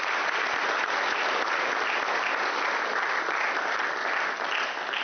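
Audience applause in a lecture hall, loud and steady, tailing off at the very end.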